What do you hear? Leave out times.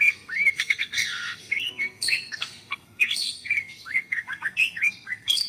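A flock of budgerigars chattering.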